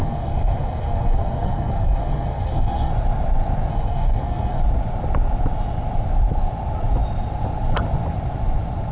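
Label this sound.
scooter ride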